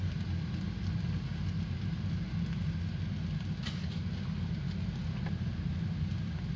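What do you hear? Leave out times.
Fried rice sizzling in a nonstick wok while a wooden spatula stirs and scrapes it, with a few light scrapes, over a steady low hum.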